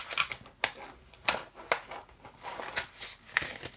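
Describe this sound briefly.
Plastic packets of cutting dies being handled and stacked: irregular crinkling and rustling of clear plastic with several sharp clicks and taps as the packages are set down.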